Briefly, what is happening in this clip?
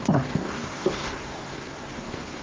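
Steady rush of river water flowing over stones, with a few short knocks and scrapes from footsteps on loose river stones.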